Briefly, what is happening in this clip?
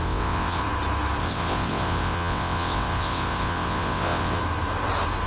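Light handling sounds close to the microphone: scattered sharp taps and clicks, several of them in quick pairs, with a little faint scratching. A faint steady high tone runs underneath.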